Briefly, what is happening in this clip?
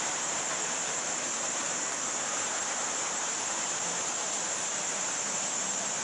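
Steady insect chorus: a high, finely pulsing trill that holds one pitch throughout, over a soft background hiss.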